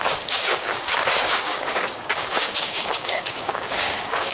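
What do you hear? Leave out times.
Footsteps crunching through dry fallen leaves, a dense, irregular run of steps.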